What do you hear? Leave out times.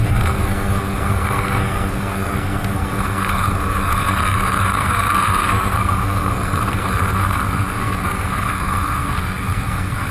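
Air rushing over the microphone of a parachutist descending under a round canopy: a steady rushing noise with a low rumble and a few louder buffets.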